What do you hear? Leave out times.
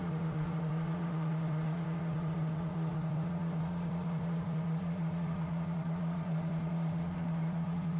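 An aluminum river boat's motor running steadily at speed.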